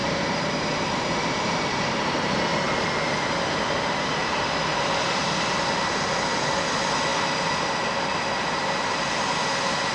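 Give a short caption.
Blue Angels F/A-18 Super Hornet twin turbofan jet engines idling on the ramp after landing. They make a loud, steady rush of noise topped by a constant high-pitched whine.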